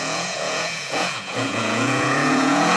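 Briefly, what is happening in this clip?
Rally cars at full throttle passing one after another, engines revving hard and dropping in pitch at each gear change or lift-off.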